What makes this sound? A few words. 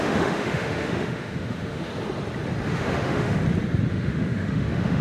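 ocean waves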